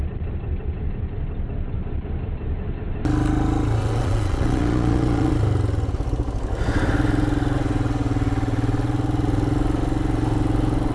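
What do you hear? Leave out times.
Motorcycle engine running at low speed, a steady hum heard from the rider's seat.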